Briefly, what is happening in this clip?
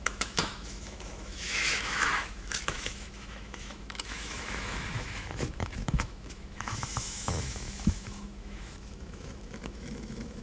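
Paper stickers and journal pages handled close to the microphone: rustling and scraping, with scattered sharp taps and clicks.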